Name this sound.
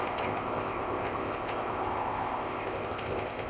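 vehicle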